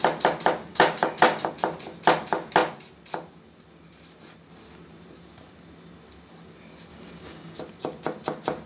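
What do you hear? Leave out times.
Kitchen knife chopping onions on a plastic cutting board.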